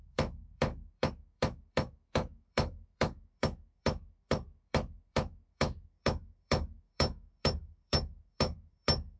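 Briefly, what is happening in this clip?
Blacksmith's hammer forging a plate of hot steel handle stock on an anvil.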